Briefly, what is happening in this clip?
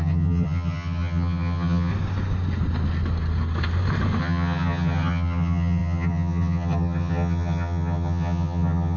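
Wheel loader's diesel engine running steadily as it pushes soil and broken asphalt, growing slowly louder as the machine comes closer.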